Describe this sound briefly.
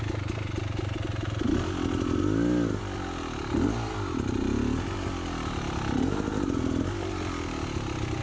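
Beta X-Trainer two-stroke enduro motorcycle engine running at low speed through a rock garden, with repeated short throttle blips that rise and fall in pitch, in clusters throughout.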